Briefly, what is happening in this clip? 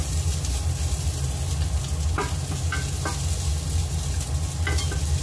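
Rice frying in a pan, sizzling steadily while a wooden spatula stirs and scrapes through it, with a few sharp knocks of the spatula on the pan. A steady low hum runs underneath.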